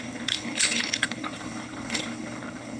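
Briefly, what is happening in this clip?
Key and round brass-bodied American Lock padlock being worked by hand: a run of small metallic clicks and key jingles as the key goes in and turns and the shackle is worked.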